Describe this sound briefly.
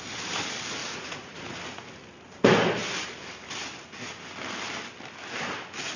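Plastic shopping bags crinkling and rustling as groceries are handled.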